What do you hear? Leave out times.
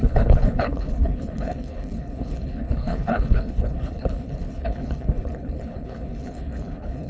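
A wheelchair rolling along a pavement, heard through a camera fixed to the chair.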